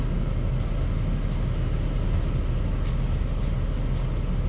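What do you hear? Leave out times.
Heard inside the cabin: the Cummins ISL diesel of a 2008 New Flyer D40LFR bus idling steadily while the bus stands.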